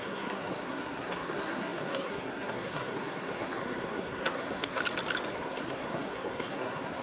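Steady rush of flowing river water, with a few faint, short clicks, most of them about four and a half seconds in.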